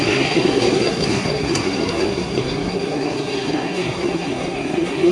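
Metro train running on the rails, a steady rumble of wheels and motors with a faint high whine above it.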